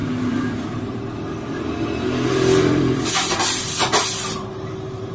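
Gas welding torch hissing: one loud spell of about two seconds, starting some two and a half seconds in and dipping briefly a couple of times, then a short burst near the end, over a steady low hum.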